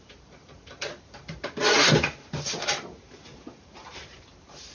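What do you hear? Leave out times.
Paper guillotine trimming a sheet of backing paper: a few light clicks as it is set up.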